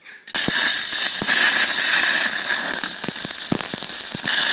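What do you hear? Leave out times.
Battery-powered stick-welding arc from a LiFePO4 bank, crackling and hissing loudly as the rod burns on a steel plate. After a few short crackles, it runs in long loud stretches that keep cutting out briefly as the arc breaks and is struck again.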